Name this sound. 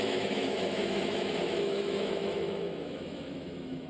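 car engine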